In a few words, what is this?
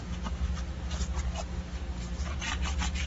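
wiping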